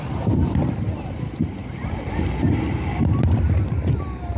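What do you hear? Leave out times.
Distant aerial fireworks shells bursting in a steady, irregular series of booms and crackles, with low rumble from wind on the microphone.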